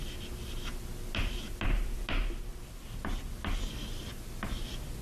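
Chalk writing on a chalkboard: faint scratching of the strokes, broken by several sharp, irregularly spaced taps as the chalk strikes the board.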